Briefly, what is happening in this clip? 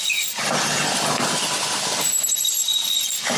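Thompson 400 meat bandsaw cutting through a frozen block of T-bone steaks.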